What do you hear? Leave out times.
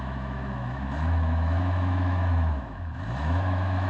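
Ingersoll Rand BL370 backhoe loader's engine running while the machine is worked, its revs going up and down.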